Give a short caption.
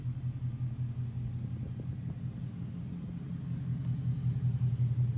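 2020 Ford Mustang GT's 5.0 V8 with a Pypes aftermarket exhaust idling steadily, a deep rumble.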